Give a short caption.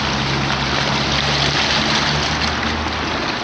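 Lakeshore ambience: a steady hiss of wind and small waves lapping at the rocks.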